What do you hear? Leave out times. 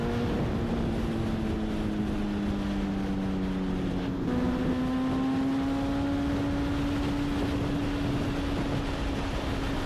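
Suzuki Hayabusa's inline-four engine running steadily at highway speed, with wind and road noise on the microphone.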